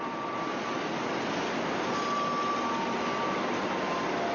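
Passenger train coaches rolling past along a station platform: a steady noise of wheels running on the rails, with a few short high-pitched squeals now and then.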